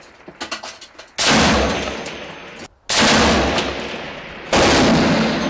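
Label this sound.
machine gun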